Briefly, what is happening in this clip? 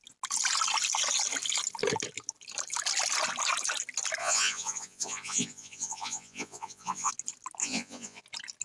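Water splashing and sloshing in irregular bursts as hands rub and rinse cut fish pieces in a bowl of water.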